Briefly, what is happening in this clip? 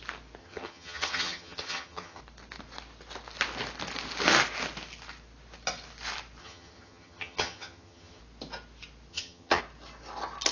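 Plastic wrap crinkling and tearing in irregular bursts as raw ribeye steaks are unwrapped from a foam meat tray, with a few sharp taps among the rustling.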